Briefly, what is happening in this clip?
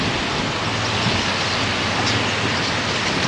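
Steady wind and sea surf, with wind rumbling on the microphone.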